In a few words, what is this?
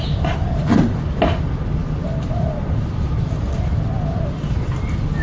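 crucible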